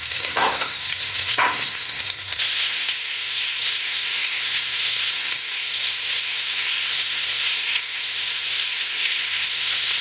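Meat frying on a hot grill plate: a steady, high sizzling hiss of spitting fat, with two short scraping strokes in the first two seconds.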